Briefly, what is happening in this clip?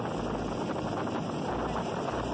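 Outboard motor of a small fishing boat running under way.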